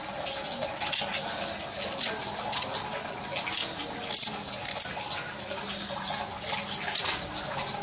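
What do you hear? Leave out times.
Kitchen knife cutting chunks off a raw potato held in the hand, with short, crisp, irregular snaps and clicks as the pieces split off and fall onto chopped greens.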